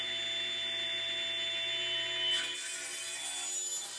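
Table saw blade cutting into a hardwood block fed on a sled, a steady motor hum under the noisy rasp of the cut. The cut grows louder about two and a half seconds in, then eases off.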